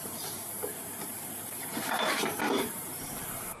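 Packaging and parts being handled on a table: a brief rustle and clatter about two seconds in, then again half a second later, over a steady high hiss that stops just before the end.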